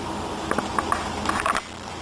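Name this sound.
clicks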